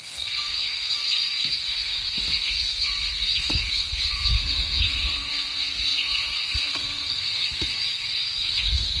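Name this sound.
insects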